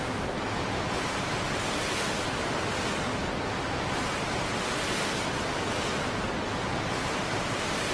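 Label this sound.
video mashup audio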